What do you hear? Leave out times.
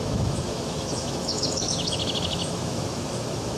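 House wren singing: five bubbly songs, each a quick tumble of notes falling in pitch and ending in a fast trill. The first two come close together.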